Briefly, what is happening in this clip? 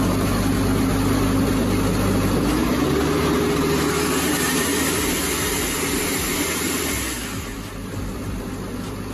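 Diesel-powered Atlas Copco portable screw air compressor running.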